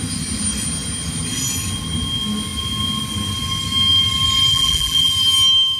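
Double-stack container train's well cars rolling past, the steel wheels rumbling on the rails with a steady high-pitched squeal held throughout.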